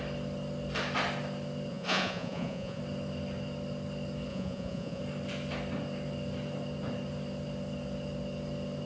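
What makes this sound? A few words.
chair assembly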